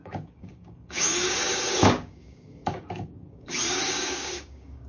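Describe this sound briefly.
Cordless drill driving screws into the plywood box top.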